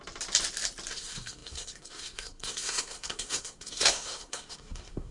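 Foil trading-card pack wrapper crinkling and crackling as it is torn open and peeled off by hand, with a sharp loud crackle about four seconds in.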